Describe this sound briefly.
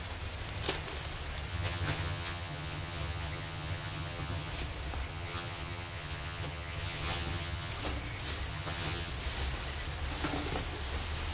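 Plastic packing materials being handled: scattered rustles and light knocks as a plastic courier bag, a kitchen scale and bubble wrap are moved about. Underneath runs a steady hiss of rain and a low hum.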